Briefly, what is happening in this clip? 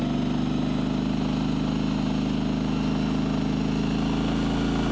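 Small engine of a walk-behind shed-moving machine running steadily, its pitch shifting as it works under load while driving up onto a truck bed. A higher whine rises and falls a few times over it.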